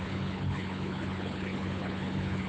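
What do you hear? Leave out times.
A steady low electrical hum under a hiss of room noise, with a few faint soft knocks.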